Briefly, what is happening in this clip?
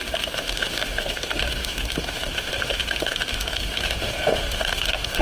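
Underwater ambience picked up by a camera held below the surface: a steady, muffled water noise with many faint scattered clicks.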